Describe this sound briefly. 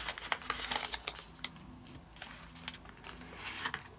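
Origami paper being folded and creased by hand.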